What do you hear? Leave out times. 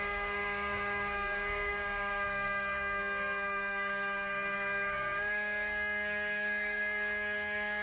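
Dynam Hawk Sky RC plane's brushless electric motor and propeller whining at a steady pitch, heard through the onboard camera.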